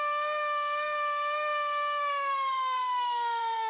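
Hand-cranked siren wailing loudly at a steady pitch. In the second half its pitch slides down as the cranking stops and the rotor winds down.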